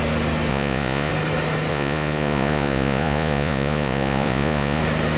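John Deere 5310 tractor diesel engines running steadily at constant speed, a low, even drone.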